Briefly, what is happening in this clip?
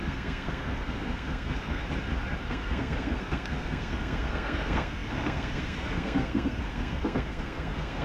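Joban Line local electric train running along the line, heard from inside the passenger car: a steady low rumble of wheels and running gear, with scattered sharp clicks from the wheels on the track.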